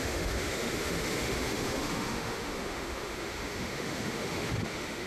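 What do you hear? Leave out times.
Small waves breaking and washing up on a sandy beach, with wind buffeting the microphone.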